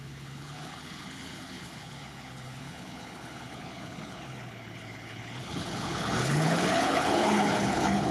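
First-generation Land Rover Discovery's V8 idling steadily, then revving up about five seconds in, its pitch rising and holding high under load as it powers up a steep sand slope, with a hiss of tyres churning sand.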